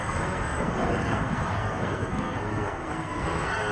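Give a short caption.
Electric motor and propeller of a small RC aerobatic plane, a Balsadust 35-inch ultralight Cap 232, buzzing over a steady low rumble.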